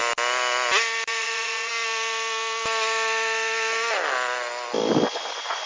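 Woodland Mills HM130MAX portable bandsaw sawmill running at a steady pitch while sawing an old wooden pole. About four seconds in, it winds down with a falling pitch, and a short clatter of handling follows near the end.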